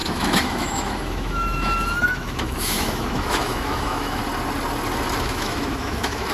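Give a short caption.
Natural-gas Peterbilt garbage truck with an Amrep automated side-loader arm: a run of clunks and bangs as the arm shakes out and sets down a cart.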